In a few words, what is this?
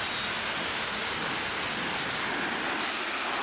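pressure washer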